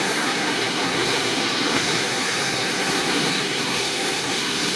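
Medevac helicopter's turbine engines and rotor running steadily: an even rush with a faint steady whine through it.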